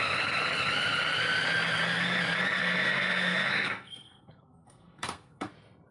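Small electric push-top mini chopper running for about four seconds, its motor whining and rising slightly in pitch as it minces raw chicken with onion, green chillies and coriander into keema, then stopping abruptly. Two sharp clicks follow as the chopper is handled.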